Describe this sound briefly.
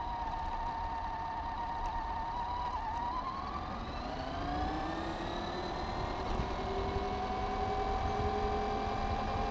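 Electric motor and gear drive of a Traxxas Stampede 4x4 radio-controlled car whining.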